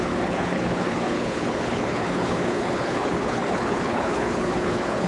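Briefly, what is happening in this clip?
Steady, loud drone of large overhead cooling fans with a low constant hum, over the general noise of a big crowd on foot.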